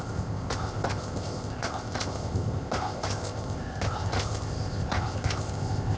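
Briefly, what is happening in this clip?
Boxing gloves striking a hanging heavy bag in one-two combinations.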